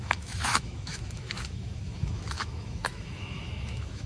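A few short rustles and clicks over a low steady rumble, the loudest cluster a little under a second in: handling noise from a handheld camera moving close among rose bushes.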